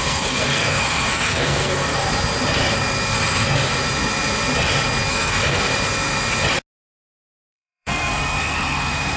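Narrow-gauge steam locomotive NM25 standing with steam hissing steadily. The sound cuts out completely for about a second near the end, then returns a little quieter.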